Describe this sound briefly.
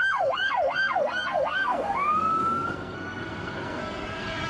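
Fire engine sirens wailing in long rising and falling sweeps, several at once.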